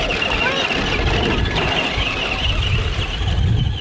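Two Traxxas RC cars, a Slash and a Rustler, racing off the start line: the steady, wavering high whine of their electric motors and gearing, with a low rumble underneath from about a second in.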